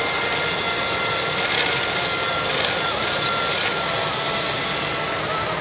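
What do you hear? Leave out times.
Paper RC boat's 540-class electric motor and air-blown propeller running steadily with a buzz like a bee or fly, its pitch wavering slightly.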